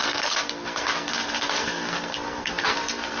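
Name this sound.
candy wrapper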